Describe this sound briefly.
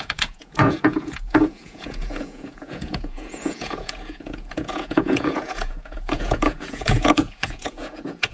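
Irregular clicks, taps and scrapes of fingers and a thin screwdriver working a plastic ignition switch into its slot on a Chevy Silverado steering column; the switch keeps going in crooked and jamming before it seats.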